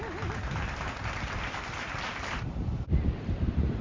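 Applause, a dense patter of clapping with a short warbling tone at the start, stopping abruptly about two and a half seconds in. After that, wind buffets the microphone, with surf behind it.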